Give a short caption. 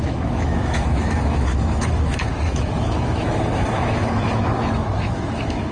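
Outdoor ambience.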